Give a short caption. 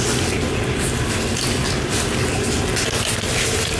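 Shih Tzu puppies eating and chewing: many small, irregular clicks and crunches of teeth on dry kibble, a toy and a metal water-bottle spout, over a steady hum.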